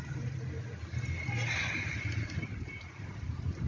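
Wind buffeting the microphone of a camera carried by a moving cyclist: an uneven low rumble, with a brief swell of hiss about two seconds in.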